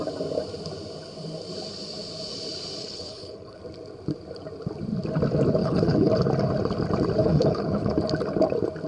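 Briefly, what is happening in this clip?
Scuba diver breathing through a regulator underwater: a high hiss on each inhale.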